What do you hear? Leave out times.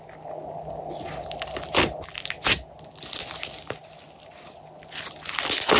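Glossy slime being stretched, pressed and kneaded by hand in a glass dish: bursts of sticky crackling and popping as the fingers squeeze and pull it, in irregular flurries with short pauses between.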